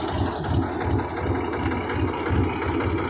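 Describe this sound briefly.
Soybean threshing machine running steadily.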